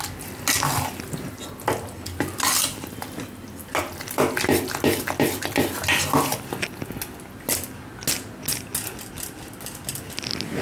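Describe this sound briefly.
Metal spoon stirring thick semolina batter in a stainless steel bowl.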